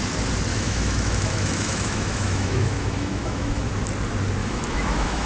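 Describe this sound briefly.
Street traffic noise.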